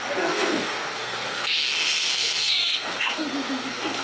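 Newborn baby crying in short high-pitched wails, the loudest lasting about a second from near the middle.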